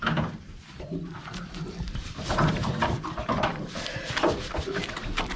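Irregular knocks and rustling as a camera is handled and shifted on its mount inside a boat's cabin.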